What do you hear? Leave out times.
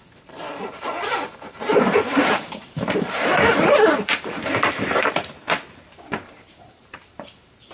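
A zippered fabric chainsaw carrying bag being unzipped and opened.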